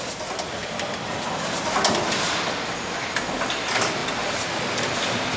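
Car assembly-line noise: a steady factory hum with a few scattered metallic clicks and clunks, about two seconds apart, from the workers handling a cockpit module on its handling manipulator.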